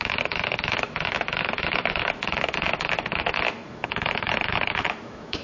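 Fast typing on an MK870 TKL mechanical keyboard, modded with tactile switches and PBT keycaps, on its aluminium plate in a plastic case. The typing comes in bursts with short pauses, and about four and a half seconds in it changes to a run of evenly spaced single presses of the spacebar.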